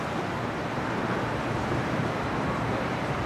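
Steady rushing of wind on the microphone mixed with lapping lake waves, with no distinct events.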